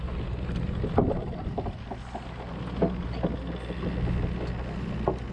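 Charter boat's engine running with a steady low hum, with a few short knocks on deck.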